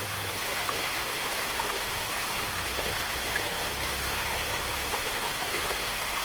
Minzu St., Yuli Township - Drainage channel
Traffic Sound, Drainage channel, Water sound
Zoom H2n MS+XY